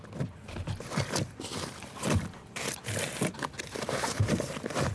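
Bags and gear being handled and shifted: irregular rustling of fabric with a few soft knocks.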